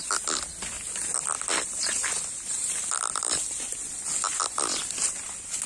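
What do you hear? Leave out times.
Sounds from a herd of Kankrej cattle.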